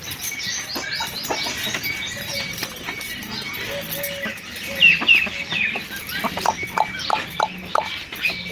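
Hen clucking: a quick run of about five short clucks near the end, over scattered small bird chirps.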